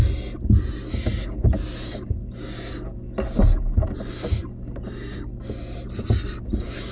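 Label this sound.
barn owl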